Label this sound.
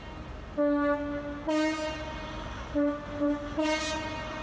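train horn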